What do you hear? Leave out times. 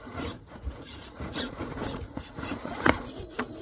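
RC rock crawler's rubber tires and chassis scraping and clunking over rocks and dry needle litter as it climbs.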